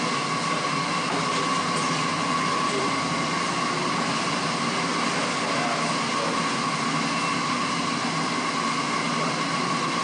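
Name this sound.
machinery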